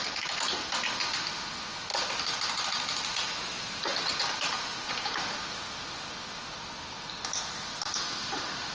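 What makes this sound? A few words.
keyboard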